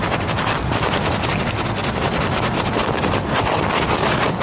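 A hand rubbing back and forth over the flesh side of a grey squirrel hide laid on a plastic tarp, working it during tanning: a fast, irregular run of short rubbing and rustling strokes.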